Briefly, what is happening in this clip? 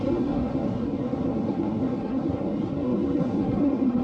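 A passing train's steady rumble, with no distinct beat.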